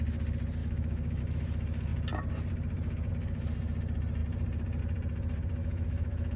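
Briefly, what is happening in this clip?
Train running, heard from inside the carriage: a steady low engine drone and rumble with a fixed low hum.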